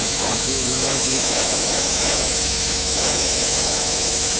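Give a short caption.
Compressed-air spray gun hissing steadily as it sprays paint onto a truck body.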